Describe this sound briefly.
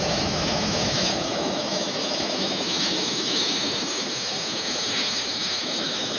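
Auto-feeding fabric laser cutting machine running while it cuts cloth: a steady hissing air noise from the machine's fans and blown air.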